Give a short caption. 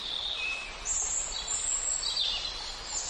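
Small birds chirping in short, high twittering calls that come in scattered clusters, over a steady background hiss.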